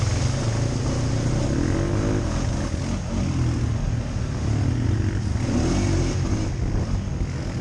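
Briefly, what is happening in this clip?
ATV engine running under a rider on a trail, a steady low rumble with the revs shifting now and then.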